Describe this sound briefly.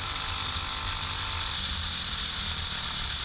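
Briggs & Stratton 206 single-cylinder four-stroke kart engine at racing speed, heard close up from a camera mounted on the kart, its pitch rising and falling through the corners.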